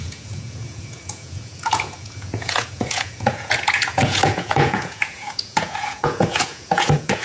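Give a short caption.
Metal ladle stirring thick batter in a plastic basin, with irregular clicks and knocks against the bowl as the batter is poured in and sliced bananas are added.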